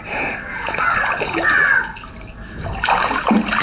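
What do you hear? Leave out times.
Water splashing and sloshing in an inflatable pool as a child swims and ducks under, heard with the microphone at the water's surface.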